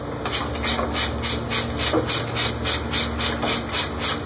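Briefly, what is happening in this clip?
Praying mantis chewing a moth close to the microphone.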